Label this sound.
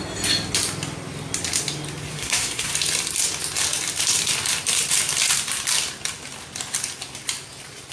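plastic bag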